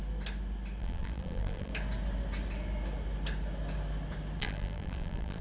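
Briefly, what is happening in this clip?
Class 57 diesel locomotive's EMD two-stroke V12 engine idling with a steady low drone.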